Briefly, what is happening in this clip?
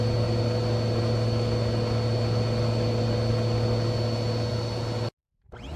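Vacuum cleaner motor running steadily, a low hum under a high whine.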